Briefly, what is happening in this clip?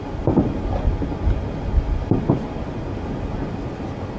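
Fireworks going off.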